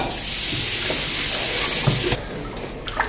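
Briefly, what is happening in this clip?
Small splashes and drips as raw whole fish are rinsed and rubbed by hand in a plastic basin of water.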